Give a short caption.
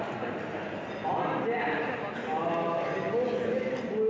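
Voices echoing in a large hall.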